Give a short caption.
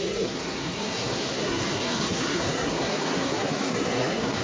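Kintetsu 9000 series two-car electric train, a field-chopper-controlled set, pulling away and accelerating past.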